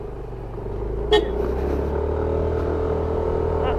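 Yamaha NMAX 155 scooter's single-cylinder engine pulling away and picking up speed, with a steady low rumble that grows louder about a second in. A brief sharp sound comes just after a second.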